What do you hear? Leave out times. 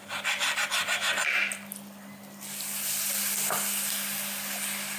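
A chef's knife shaving a block of palm sugar on a wooden cutting board.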